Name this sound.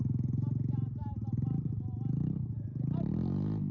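engine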